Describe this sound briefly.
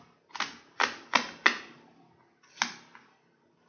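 Kitchen knife chopping onion on a plastic cutting board: about eleven sharp, uneven knocks of the blade on the board as the onion is diced small.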